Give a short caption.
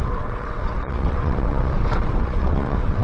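Wind buffeting the microphone of a handlebar camera on a moving bicycle, over a steady low road rumble.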